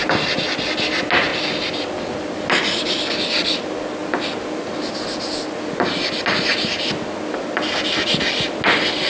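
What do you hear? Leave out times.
Chalk writing on a chalkboard: irregular sharp taps as the chalk meets the board, mixed with short scratchy strokes.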